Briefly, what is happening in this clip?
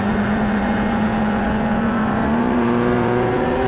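Suzuki GSX-R750 inline-four engine running at freeway cruise, with wind noise throughout.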